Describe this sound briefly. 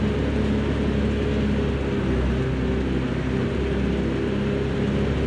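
Log skidder's diesel engine running steadily under way, heard from inside the operator's cab.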